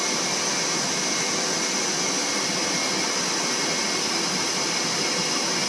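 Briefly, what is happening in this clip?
A DB class 425 electric multiple unit standing at the platform with its ventilation fans and power converters running: a steady whirring hiss with a constant high whine and lower hum.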